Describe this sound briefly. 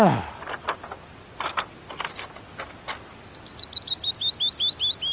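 A man gives a short grunt and loose stones clack a few times underfoot on a rock slide.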